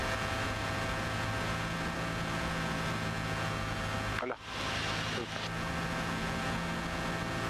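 Cessna 172P's four-cylinder Lycoming engine and propeller droning steadily, heard inside the cockpit with the rush of air over the cabin, as the plane flies its approach. The sound dips briefly about halfway through.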